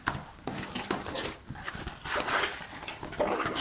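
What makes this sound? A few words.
canvas sheet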